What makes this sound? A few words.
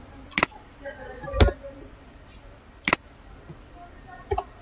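keyboard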